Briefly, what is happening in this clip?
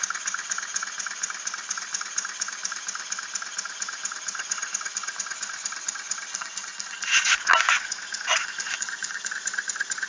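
Small model engine running on low-pressure gas, a rapid, even ticking of its strokes that grows somewhat louder part-way through.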